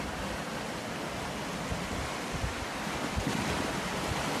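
Sea surf surging and foaming over stone steps and rocks at the foot of a sea wall, with wind rumbling on the microphone and a few brief low bumps.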